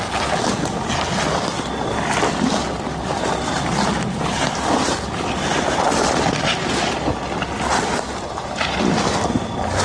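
Footsteps and rustling as people push slowly through tall grass and brush, stems and leaves crackling and brushing against clothing in an irregular stream.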